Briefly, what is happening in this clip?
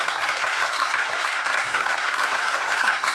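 Small comedy-club audience applauding steadily.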